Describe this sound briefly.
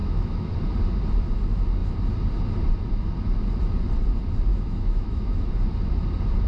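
Road noise inside a moving car's cabin: a steady low rumble of tyres and engine while driving on a snow-covered road.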